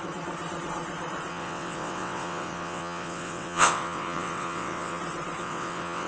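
Pneumatic glove-turning machine humming steadily, with a sharp clack about three and a half seconds in and a fainter one at the very start.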